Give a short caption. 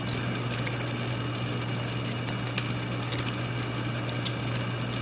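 Small metallic clicks and taps of a lock pick and tension wrench working the pins inside a pin-tumbler padlock's keyway, coming at irregular moments.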